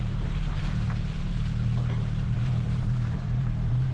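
Engine running at a steady speed: a low, even drone.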